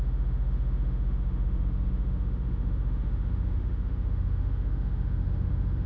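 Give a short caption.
Vehicle engine idling steadily while stopped in traffic: a constant low hum with an unchanging pitch.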